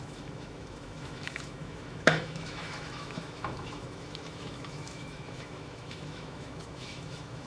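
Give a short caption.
Spatula scraping and scooping sticky glutinous rice cake out of a nonstick frying pan.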